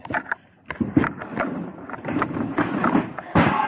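Wooden pallets being handled and shifted by hand: a run of hollow wooden knocks and clatters, with a louder scraping clatter about three and a half seconds in.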